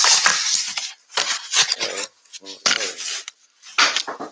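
Handling noise right by the microphone: hands rubbing and knocking against packaging and the tabletop in irregular bursts, with a few sharp clicks.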